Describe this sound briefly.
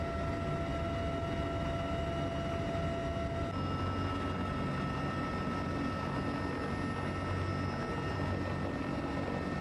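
Cabin noise of a CH-53E Super Stallion heavy-lift helicopter in flight with the rear ramp open: loud, steady rotor and turbine noise with high whining tones.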